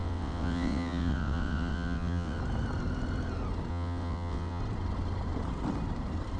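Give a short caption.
Triumph Tiger 800's three-cylinder engine running under way.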